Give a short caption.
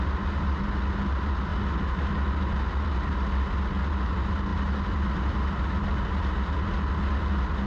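Single-engine high-wing light airplane in cruise flight: a steady engine and propeller drone that never changes, with a constant rush of airflow, heard from a camera mounted outside the fuselage.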